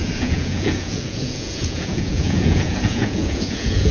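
People moving about and settling at a council dais: shuffling, rustling and chair handling with a low rumble and small knocks, picked up by the desk microphones. There is a sharper knock right at the start.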